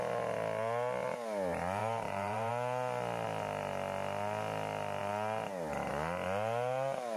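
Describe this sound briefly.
Stihl 070 two-stroke chainsaw running at high throttle as it cuts into the base of a bitti tree trunk.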